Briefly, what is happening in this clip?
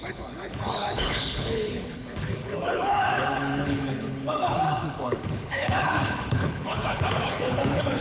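Basketball bouncing on an indoor court floor during play, with voices calling out among the players.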